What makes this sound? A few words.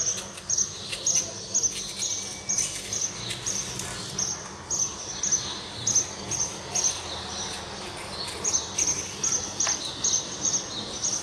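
bird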